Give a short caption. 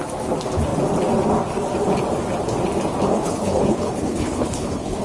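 Steady rain with rolling thunder.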